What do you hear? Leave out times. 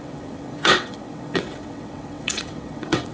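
Slime being stretched and squeezed between the hands, giving irregular sharp clicks and pops as it is worked.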